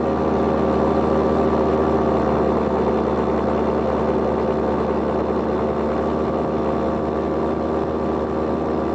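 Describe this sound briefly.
Powered paraglider (paramotor) engine and propeller running at a steady drone, heard up close in flight.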